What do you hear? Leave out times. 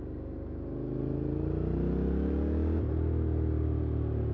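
Honda NC750X's 745 cc parallel-twin engine through its stock exhaust, heard from the rider's seat while riding, its pitch rising and falling as the throttle is opened and eased off.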